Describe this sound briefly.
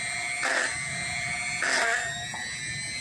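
Electric rotary tool running with a steady high-pitched whine while drilling a hole in a camera dummy-battery coupler.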